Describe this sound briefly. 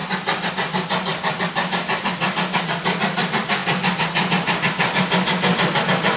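DD17 class steam locomotive running through a station with its carriages, a rapid, even beat of exhaust and steam hiss growing louder as it draws near and passes.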